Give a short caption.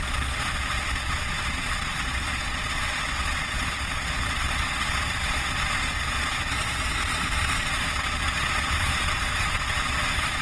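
SUV driving over packed snow, heard through a camera mounted outside on the body: a steady rush of wind on the microphone and tyre noise, with the engine running beneath.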